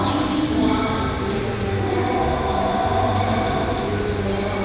Chenggong viaduct, Taoyuan County - Woman is singing
In the bridge below the community center, Sony PCM D50 + Soundman OKM II
Taoyuan County, Taiwan, 11 September